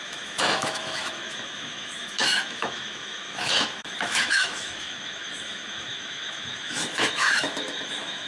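Kitchen knife chopping carrots and then green beans on a round chopping board: sharp, irregular knocks of the blade hitting the board, some in quick pairs, over a steady high-pitched hiss.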